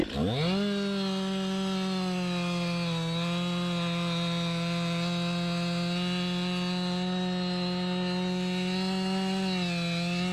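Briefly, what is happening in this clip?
Chainsaw with a new aggressive chain running at full throttle as it cuts through a log. Its pitch holds steady and dips briefly a few times.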